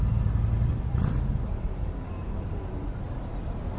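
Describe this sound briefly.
Car driving on a town street.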